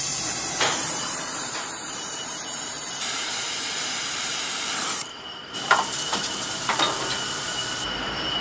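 Oxy-fuel torch lit and running with a steady loud hiss as its flame heat-straightens the high side of a welded steel driveshaft tube. About four and a half seconds in, the hiss stops. Then water poured on the hot tube sizzles and crackles into steam with a steady high whistle, quenching the steel so it pulls straight.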